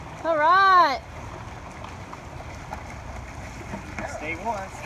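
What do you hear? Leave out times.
A few short shouted calls and whoops, about five, each rising and falling in pitch, over a steady wash of water noise as paddleboards are paddled through the water.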